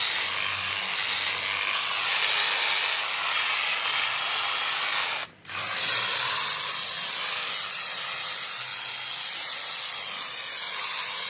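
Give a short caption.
Honda HHH 36 AXB cordless hedge trimmer running and cutting through hedge foliage, its reciprocating blades chattering steadily.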